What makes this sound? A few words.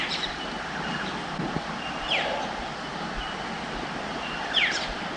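bird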